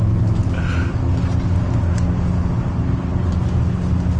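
A steady low mechanical hum with a few faint ticks.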